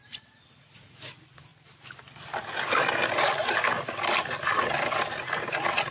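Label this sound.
stirring stick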